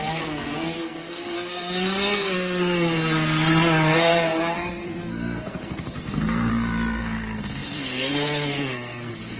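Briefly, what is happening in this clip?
Husqvarna 65cc two-stroke kids' dirt bike engine revving up and down as it is ridden, its pitch rising and falling with throttle and gear changes.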